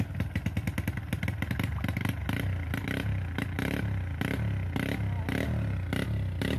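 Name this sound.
motorcycle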